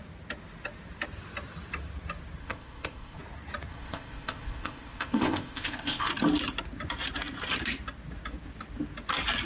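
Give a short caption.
The movement of an antique 18th-century Black Forest bracket clock ticking steadily and evenly as its pendulum swings.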